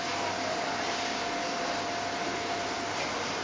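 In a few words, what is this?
factory machinery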